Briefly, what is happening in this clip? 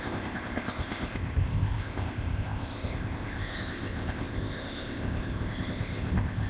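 Double-stack intermodal container freight cars passing close by at speed: a steady rolling rumble with regular clickety-clack of the wheels over the rail joints.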